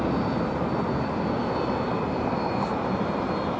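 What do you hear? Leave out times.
Rear-mounted jet engines of a Delta McDonnell Douglas MD-80-family airliner running at taxi power: a steady jet rush with a high engine whine.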